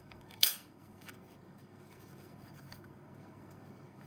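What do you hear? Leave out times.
Sharp clicks and knocks of a Glock 26 9mm pistol being stripped by hand: its slide, parts and polymer frame clicking and sliding together.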